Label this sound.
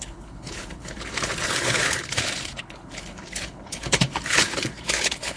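paper packaging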